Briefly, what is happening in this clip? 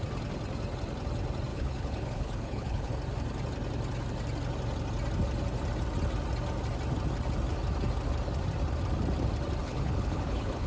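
1924 Ford Model T's four-cylinder engine running as the car is driven, a steady low rumble heard from the driver's seat.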